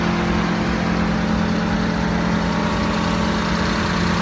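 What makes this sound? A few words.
truck engine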